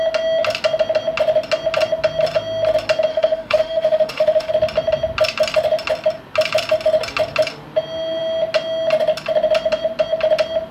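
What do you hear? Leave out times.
Semi-automatic Morse 'vibro' bug key sending long runs of very rapid dots, heard as a fast-chopped beep of one pitch with the key's clicking, broken by a few short pauses. The speed weight is off its arm, so the dots come at the key's fastest rate.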